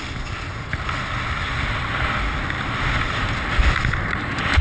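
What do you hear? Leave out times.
Skis sliding and scraping over packed snow, a steady swishing that swells and fades, picked up by a GoPro camera riding with the skier. Now and then a sharp knock cuts through it.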